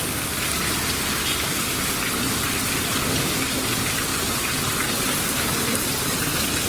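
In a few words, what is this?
water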